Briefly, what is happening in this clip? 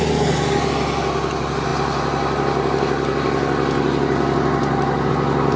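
A car engine idling steadily, with a low even hum.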